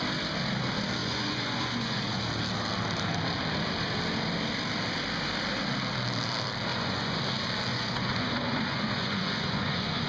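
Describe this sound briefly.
A pack of short-track stock cars racing around an oval, their engines running hard together in a loud, continuous drone whose pitch wavers as the cars go through the turns.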